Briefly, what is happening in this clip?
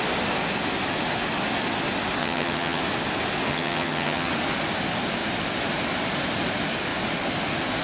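Sirithan Waterfall's water falling and splashing onto rocks: a steady, loud rush of white noise.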